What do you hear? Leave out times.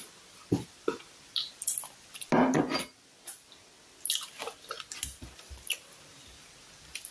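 Close-miked chewing and biting of poundo yam, okra soup and goat meat eaten by hand, a steady run of short wet mouth clicks.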